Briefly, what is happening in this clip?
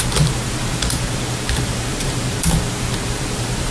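Typing on a computer keyboard: irregular keystroke clicks, a few of them sharper and louder, over a faint steady low hum.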